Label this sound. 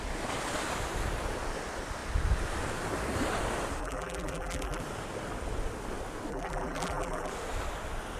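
waves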